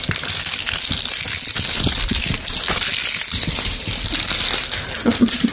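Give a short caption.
African grey parrot tearing and crumpling a sheet of paper with its beak, an irregular run of rustling, crinkling and ripping.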